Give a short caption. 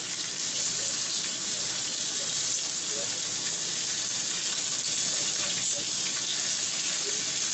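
Slices of hickory smoked ham sizzling faintly as they fry in a skillet, with a couple of light knocks as the pieces are turned.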